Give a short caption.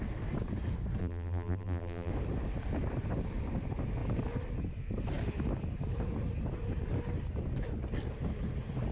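Wind rushing over the microphone of a mountain bike riding down a dirt bike-park trail, over a steady low rumble of the tyres and bike on the ground.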